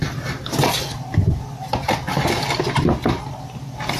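A small cardboard product box and its inner tray being handled and lifted out, giving a run of irregular knocks, scrapes and rustles.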